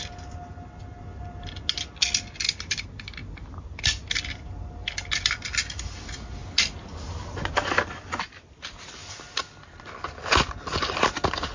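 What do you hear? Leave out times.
Small toy cars clicking and knocking as they are handled.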